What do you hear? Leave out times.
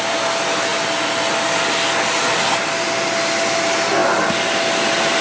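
Samsung Motion Sync vacuum cleaner running steadily: a loud rush of suction air with a steady whine from the motor, as its floor brush is pushed over carpet.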